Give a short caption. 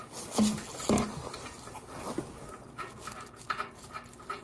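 Small metal clicks and taps from a wrench loosening the oil drain bolt of a generator engine.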